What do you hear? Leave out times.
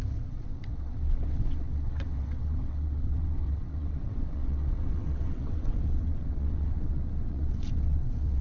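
Low, steady rumble of a car on the road, engine and tyre noise, with a few faint clicks.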